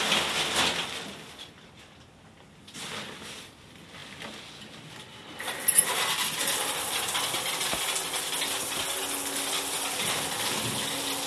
Sound effects > Human sounds and actions
ducha/shower
Taking a shower. Tomando una ducha, desde el comienzo, antes de abrir el grifo.